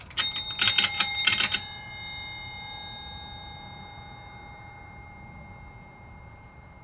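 A metal bell struck rapidly for about a second and a half, then left ringing, its tone slowly fading away.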